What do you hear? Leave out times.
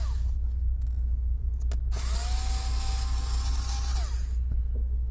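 Electric precision screwdriver backing out laptop motherboard screws.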